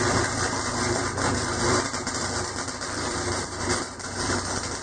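Self-shielded flux-core welding arc from a budget 120-volt wire-feed welder, crackling and spitting steadily as a bead is run on steel square tube. The wire speed is set at 2, which the welder then judges too low.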